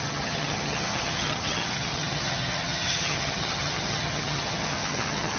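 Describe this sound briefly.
Water splashing steadily down the tiers of a large stone fountain, with road traffic low underneath.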